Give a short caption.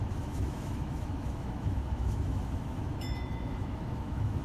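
Tama Monorail straddle-beam train heard from inside the car as it pulls away from a station and runs on: a steady low rumble and hum that grows somewhat louder as it gathers speed.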